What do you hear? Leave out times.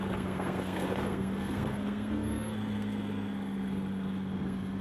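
Mercedes-Benz Sprinter 4x4 van's diesel engine running under load as the van crawls uphill through dry brush.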